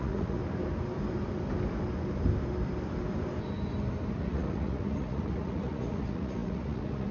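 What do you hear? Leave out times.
Heavy diesel machinery on a construction site running steadily, a low engine drone with a steady hum.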